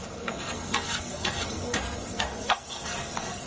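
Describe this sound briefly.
Onion and spice masala sizzling in hot oil in a pan while a spatula stirs it, with a steady frying hiss and repeated sharp knocks and scrapes of the spatula against the pan.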